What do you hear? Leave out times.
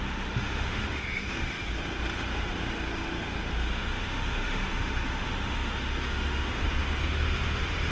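Go-kart motor running at racing speed. Its pitch rises and falls as the kart accelerates out of corners and slows into them, over a steady low rumble.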